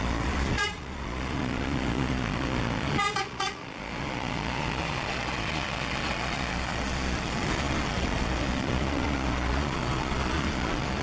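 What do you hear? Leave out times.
Intercity coach's diesel engine running as the bus pulls out.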